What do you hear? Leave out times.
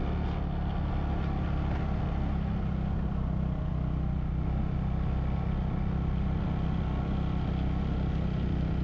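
Motor vehicle engine running steadily on the move, a constant low hum with road noise and no change in pace.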